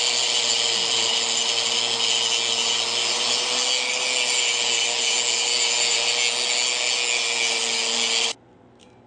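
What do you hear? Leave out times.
Angle grinder grinding on the steel barrel of an excavator's hydraulic cylinder, taking off old weld around a fitting hole, with a steady motor whine under the grinding.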